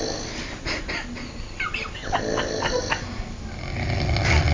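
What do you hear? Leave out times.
A man snoring while asleep: two long, rough snores.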